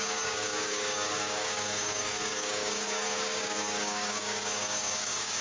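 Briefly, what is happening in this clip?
Align T-Rex 250 electric RC helicopter in flight: a steady buzzing hum from its motor and main rotor, with a constant hiss on top.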